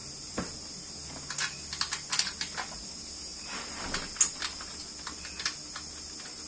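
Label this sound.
test leads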